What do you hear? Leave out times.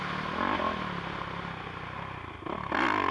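A 450cc four-stroke dirt bike engine revving hard and backing off again and again as it is ridden, the pitch climbing and dropping with the throttle.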